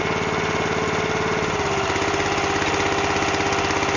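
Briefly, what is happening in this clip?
Small engine of a Burro walkie forklift running steadily, its speed dipping and picking up again several times.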